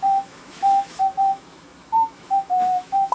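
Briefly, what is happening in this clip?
A short tune of about a dozen clear, pure single notes, a quick upward slide opening and closing the run.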